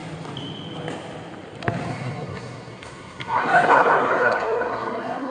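Badminton rally in a large hall: a few sharp cracks of racket strings striking the shuttlecock, with footfalls and a brief shoe squeak on the court. A little after halfway, several voices call out loudly over one another.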